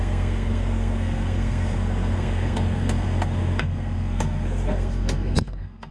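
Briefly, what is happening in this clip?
A diesel truck engine idling steadily.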